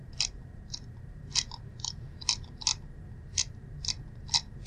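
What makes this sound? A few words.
computer mouse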